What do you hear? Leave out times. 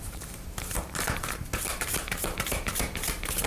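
A deck of tarot cards being shuffled by hand.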